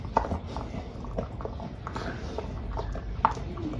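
A large dog chewing a raw whole duck: faint wet crunching with irregular sharp clicks as its jaws work on the meat and bone, the loudest right at the start and about three and a half seconds in. The chewing is slow and laboured, the duck hard for it to chew through.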